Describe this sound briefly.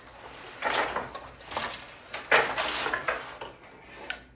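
A wooden loom being worked.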